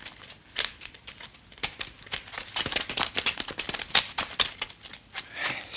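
Leaves and twigs of garden shrubbery rustling and crackling as people push through the bushes, in a quick, irregular scatter of small crackles and snaps.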